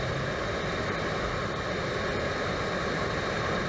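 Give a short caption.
Steady hiss of a Boeing 737 cockpit while taxiing.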